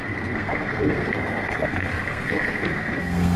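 Steady rushing, gurgling water heard underwater, with a faint steady high tone over it.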